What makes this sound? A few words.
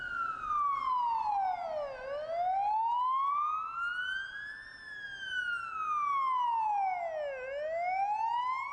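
siren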